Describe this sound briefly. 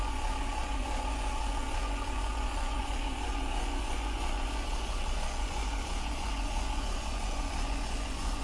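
A crane truck's diesel engine running, driving the hydraulics of a Palfinger SPK23500 knuckle-boom crane as the boom folds down.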